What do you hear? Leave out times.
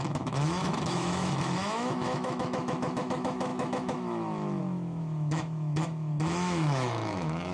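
Rally car engines at full throttle: the pitch climbs and drops again and again as they accelerate and shift gears.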